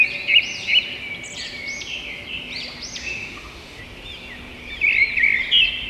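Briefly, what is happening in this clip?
Small birds chirping and twittering in quick runs of high, rising-and-falling notes, with short lulls between the runs.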